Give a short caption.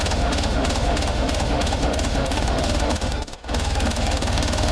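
Six-cylinder locomotive diesel engine running with its exhaust manifold removed, each cylinder's exhaust port firing straight into the open air in a loud, rapid, even chuffing.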